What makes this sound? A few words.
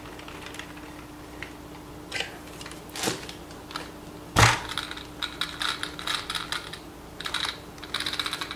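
handling noise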